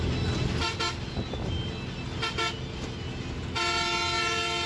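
Bus engine running with a steady low rumble heard from inside the cabin, while a bus horn gives two quick double toots and then one long blast of about a second near the end.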